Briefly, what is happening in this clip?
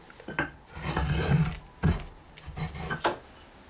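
Wood being worked with a hand tool: irregular scraping and rubbing strokes with a few sharp knocks.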